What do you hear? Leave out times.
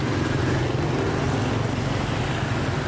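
Street traffic: motorbikes and cars running past, a steady dense hum of engines and road noise.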